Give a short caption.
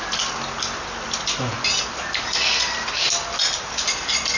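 Scattered light clinks and taps of plates and plastic food containers during a meal eaten by hand.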